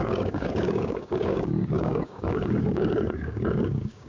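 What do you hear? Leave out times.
Male lions roaring almost without pause as they fight, the pride's male beating off nomadic males trying to take over the pride. The sound drops away for a moment a few times.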